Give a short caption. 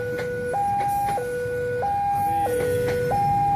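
Railway level-crossing warning alarm sounding its two-tone signal.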